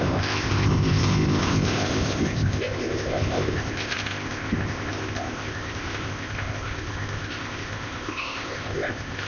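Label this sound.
vehicle engine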